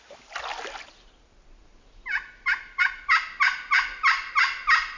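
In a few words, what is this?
turkey call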